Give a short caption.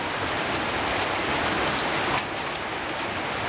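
Heavy rain mixed with small hailstones pelting down on grass, paving and garden plants: a dense, steady downpour.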